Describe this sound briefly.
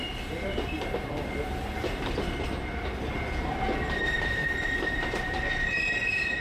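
Alishan Forest Railway train heard from aboard: the locomotive's low engine rumble.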